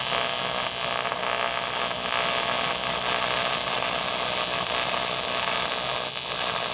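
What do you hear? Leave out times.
AC TIG welding arc on 2 mm AMg aluminium sheet at about 44 amps.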